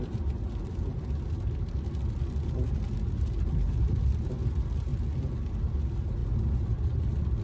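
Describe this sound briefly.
Road noise heard inside a moving car's cabin on a wet freeway: a steady low rumble of tyres and engine that swells and eases slightly.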